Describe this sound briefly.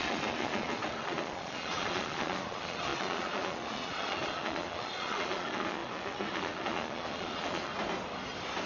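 Long container freight train hauled by a JR Freight EF210 electric locomotive, running past at speed, its wagon wheels clattering over the rail joints in a fast, steady rhythm across a steel girder bridge.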